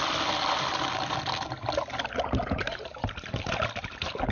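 Water pouring down over a person bathing and splashing close by, a dense steady rush. From about two seconds in, irregular sharper splashes and slaps join it.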